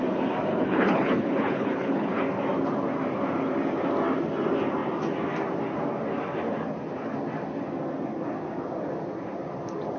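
Airplane flying past overhead, its engine noise a dense rushing drone that peaks about a second in and then slowly fades as it moves away.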